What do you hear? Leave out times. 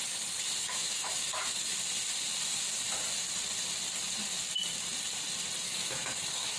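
Strips of beef chuck sizzling in a hot frying pan.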